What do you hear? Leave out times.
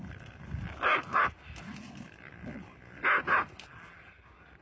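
Dogs barking.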